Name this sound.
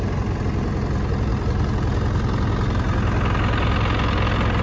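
vehicle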